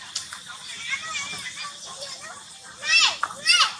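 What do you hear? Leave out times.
Long-tailed macaque squealing: soft wavering high calls.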